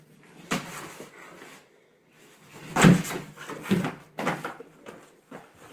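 Great Dane knocking a cardboard box around: a run of sudden thumps and scrapes, the loudest about two and a half seconds in.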